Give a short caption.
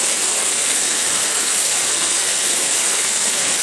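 Muddy water pouring over a concrete dam spillway: a steady, loud rushing hiss.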